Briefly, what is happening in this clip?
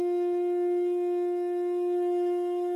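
Conch shell (shankh) blown in one long, steady note.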